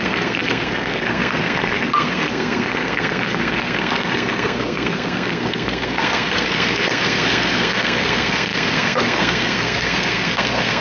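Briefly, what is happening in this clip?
Rice and water boiling hard in an open pot over a gas flame.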